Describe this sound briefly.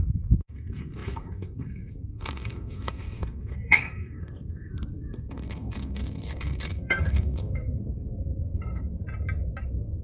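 Small knife cutting fresh coriander against a steel plate.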